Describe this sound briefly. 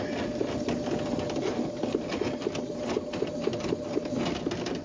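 Drill-driven flexible-shaft drain cleaner, a Ridgid K9-204, running steadily with its cable whipping and rattling inside a clogged kitchen sink drain line.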